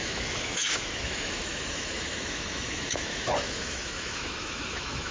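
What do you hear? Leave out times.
Garden hose spray nozzle shooting a steady hissing jet of water.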